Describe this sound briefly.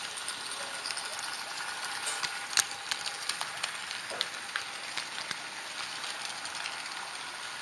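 HO-scale model train running along the track, a steady mechanical whirr of its motor and gears with scattered clicks of the wheels over the rails.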